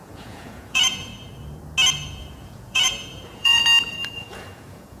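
Pandora Elite pager remote beeping as the engine remote-start command is sent: three short high beeps about a second apart, then a longer beep of a different tone.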